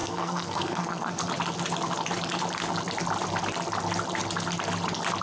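Thick chicken curry gravy boiling in a steel kadai, bubbling with a dense run of small pops and plops over a steady low hum.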